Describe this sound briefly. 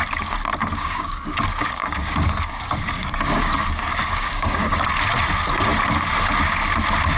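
Water splashing and rushing along the bow of a Carbonology Atom surf ski as it is paddled through chop.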